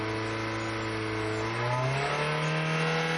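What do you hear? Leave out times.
Ferrari 360 Spider's 3.6-litre V8 engine revving.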